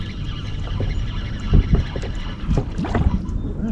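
Small waves slapping against the hull of a plastic fishing kayak in irregular low knocks, with wind blowing on the microphone.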